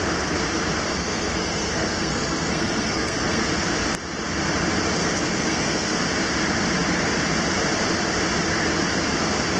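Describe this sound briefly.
Storm-force typhoon wind funnelled between high-rise tower blocks, with heavy wind-driven rain: a loud, steady rushing noise.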